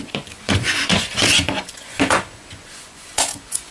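Acer laptop battery pack's plastic casing being handled and pried at the seam with a small screwdriver. A cluster of scrapes and knocks comes in the first half, then a single sharp click about three and a half seconds in.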